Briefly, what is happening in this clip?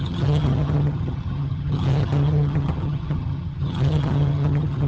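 Porsche Panamera 4's twin-turbo V6, breathing through an aftermarket Armytrix valved exhaust, revved repeatedly while standing still.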